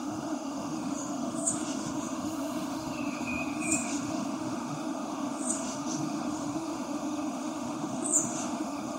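A bird outdoors repeating a short, high call that sweeps downward, five times about two seconds apart, over a steady low background hum.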